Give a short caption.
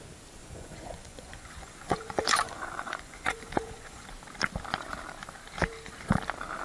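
Underwater sound heard through an action camera's waterproof housing.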